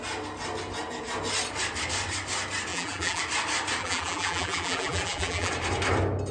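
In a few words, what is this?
scraping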